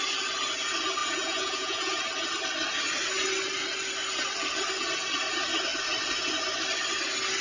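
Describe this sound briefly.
Electric hand mixer (Miyako) running steadily at high speed, its beaters whipping eggs and sugar in a plastic bowl until foamy.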